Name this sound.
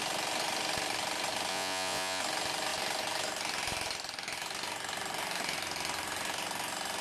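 demolition hammer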